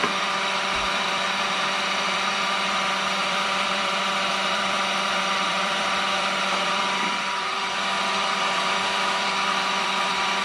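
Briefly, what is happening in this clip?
Heat gun switched up with a click.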